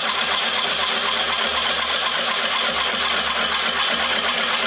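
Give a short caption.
Turning tool cutting into a large spinning wood bowl blank on a Oneway 2436 lathe: a loud, steady shearing noise of wood being cut, with the lathe running underneath.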